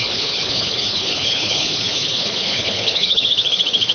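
Many caged canaries and finches singing at once, a dense high twittering chorus. Near the end one bird gives a fast trill that falls slightly in pitch.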